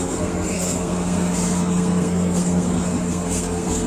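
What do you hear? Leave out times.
A motor running steadily.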